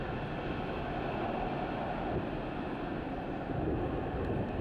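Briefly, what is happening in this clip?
Airbus A330-200's twin Rolls-Royce Trent 700 turbofans running as the airliner moves on the runway: a loud, steady jet rumble and rush.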